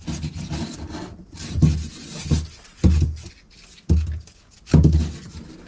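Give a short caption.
Thin laser-cut plywood puzzle pieces being slotted and pressed into a wooden frame: irregular small wooden clicks, taps and rubbing as the parts are fitted, with dull knocks as the frame moves against the table.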